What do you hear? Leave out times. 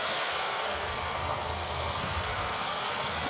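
Fixed-wing aircraft engines running as a plane moves near the airport, a dense rushing noise that slowly grows louder.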